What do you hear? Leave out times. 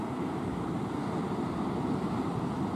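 Ocean surf: a steady wash of breaking waves.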